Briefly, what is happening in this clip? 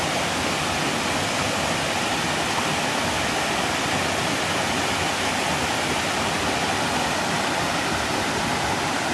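Waterfall cascading over rock ledges: a steady rushing of falling water.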